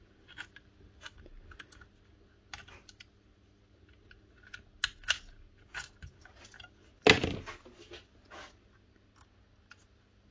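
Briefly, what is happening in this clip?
Irregular small clicks, taps and knocks of a Makita HR0870C hammer being put back together by hand, its housing parts and components handled and fitted.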